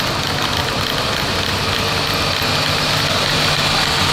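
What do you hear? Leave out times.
Home-built solenoid engine driving a small model car, its solenoids clicking in rapid, fairly regular succession as the car creeps along slowly under its own power.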